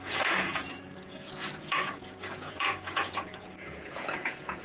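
Soft wheat-flour dough being kneaded by hand in a cut-glass bowl, with several sharp clinks and knocks from the glass bowl as it is pressed and shifted, the loudest about one and a half seconds in.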